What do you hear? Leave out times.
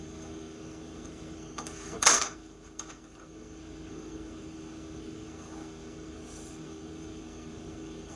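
Steady hum of a wall-mounted window air conditioner running.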